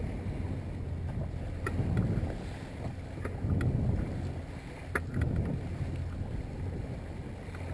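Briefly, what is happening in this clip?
Yamaha 70 hp outboard motor running steadily at trolling speed, about 1,200 RPM, under the sound of choppy water against a small boat's hull and wind on the microphone.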